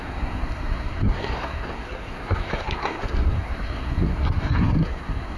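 A large hooked rainbow trout thrashing and splashing at the surface of a river, in several irregular bursts, with wind rumbling on the microphone.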